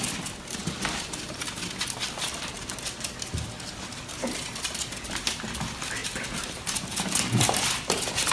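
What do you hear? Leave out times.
Small animals' claws clicking and skittering on a laminate floor as a Yorkie puppy and ferrets scramble and tussle.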